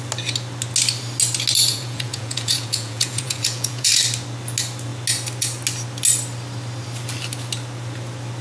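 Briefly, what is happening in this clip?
Metal clicks and clacks of airsoft pistol parts being handled and fitted together: the WE G18C's steel outer barrel going into its steel slide and the slide going back onto the frame. The clicks come in several short groups.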